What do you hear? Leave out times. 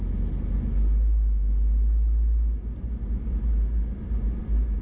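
Steady low rumble of an off-road vehicle driving slowly along a dirt trail, picked up by a camera mounted on its hood.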